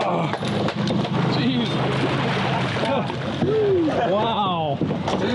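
Boat's outboard engine running with a steady low hum under wind and water noise, then excited wordless voices rising and falling about three and a half to four and a half seconds in as the hooked Chinook salmon nears the boat.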